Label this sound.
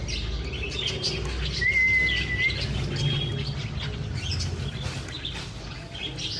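cockatiel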